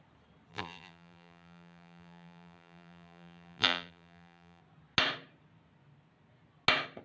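Kitchen knife chopping through a bar of soap, its blade striking the stone countertop: a light tap about half a second in, then three sharp knocks with a brief ring, about a second and a half apart.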